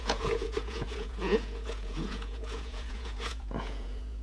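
Plastic handling noises: a Dyson V7's clear plastic dust bin being turned over in the hand, with a few light knocks and rubbing of plastic, over a faint steady low hum.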